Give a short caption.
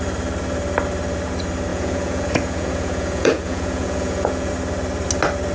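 Homemade slime being kneaded and squeezed by hand, giving sharp clicks and pops.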